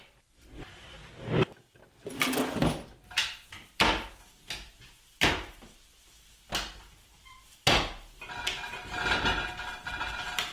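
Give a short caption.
Drawers and cupboard doors of an old wooden kitchen dresser being opened and shut: a string of sharp wooden knocks and bangs.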